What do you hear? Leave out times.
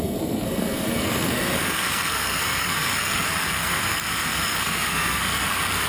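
Cessna 208B Caravan's turboprop engine and propeller running steadily in flight.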